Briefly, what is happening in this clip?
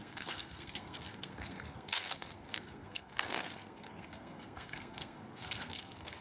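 Foil wrapper of a Pokémon trading card booster pack crinkling and crackling as it is torn open and peeled back by hand, in a string of short irregular crackles.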